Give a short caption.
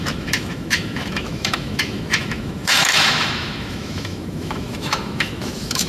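Small metal fasteners (nuts, bolts, washers and lock washers) clicking and clinking as they are picked through and fitted by hand.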